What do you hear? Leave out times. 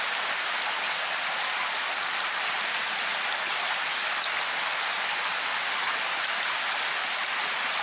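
Steady rain: an even hiss with faint scattered drop ticks.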